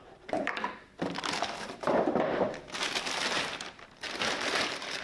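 Clear plastic bag crinkling and rustling in several bursts as a laptop power adapter is pulled out of it.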